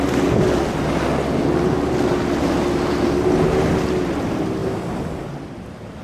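A speedboat's engine running at speed through rough waves, its note wavering, over wind on the microphone and hissing spray, with a sharp thump about half a second in; the engine fades near the end.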